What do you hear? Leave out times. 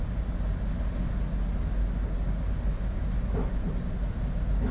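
Northstar commuter train running along the track: a steady low rumble of wheels on rail, with a few faint clicks from the rails.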